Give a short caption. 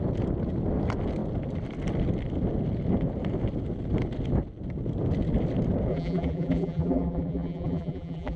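Mountain bike descending a rough, rocky dirt trail at speed: wind buffeting the camera microphone over the crunch of tyres on gravel and the clatter and rattle of the bike over bumps.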